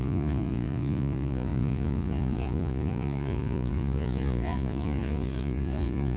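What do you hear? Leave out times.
An engine running steadily, a constant low hum, under the chatter of people nearby.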